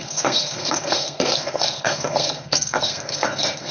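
A metal ladle stirring and scraping dry beans and split dal around a dry aluminium kadai. The grains rattle against the pan, with irregular sharp clicks where the ladle knocks the metal.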